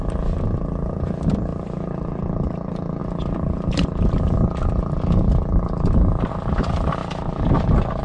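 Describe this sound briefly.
A steady droning engine holding one constant pitch, with scattered knocks and taps over it.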